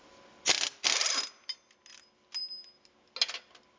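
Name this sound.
impact wrench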